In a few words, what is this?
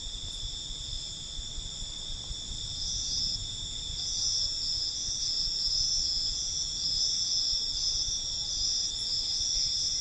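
insects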